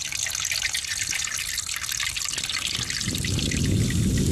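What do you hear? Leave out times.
Water dripping and trickling as camp cookware is rinsed for washing up, with small splashes throughout.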